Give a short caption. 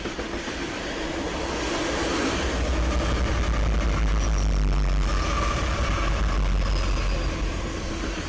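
Freight train passing: railcars rolling over the rails.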